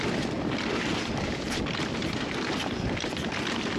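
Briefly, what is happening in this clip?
Mountain bike riding down a wet, rooty, rocky trail: the tyres rolling over roots and rocks, with a constant run of small knocks and rattles from the bike.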